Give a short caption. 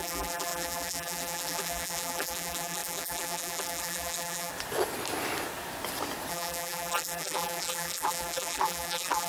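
Hairdressing shears snipping wet hair in scissor-over-comb cutting: quick runs of short, crisp snips.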